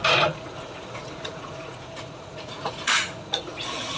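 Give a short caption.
A glass lid and a wooden spatula clink and clatter against a nonstick wok, a few sharp knocks.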